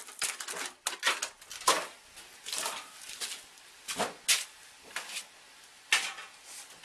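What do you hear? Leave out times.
Hands handling materials on a workbench.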